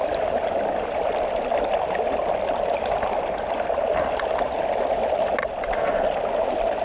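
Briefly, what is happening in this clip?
Steady rush of a shallow rocky river, with a few brief light clinks of metal camp cookware being handled.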